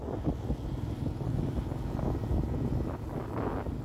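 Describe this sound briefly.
Wind buffeting the microphone of a moving motorbike, a steady rumbling rush over the bike running underneath.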